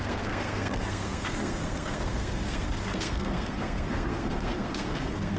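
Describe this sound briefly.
Outdoor street ambience: a steady low hum of distant traffic and machinery.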